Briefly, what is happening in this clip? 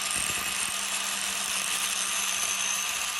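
Electric angle grinder starting abruptly and running steadily while grinding down the small aluminum pin set in the shim, to finish it flush.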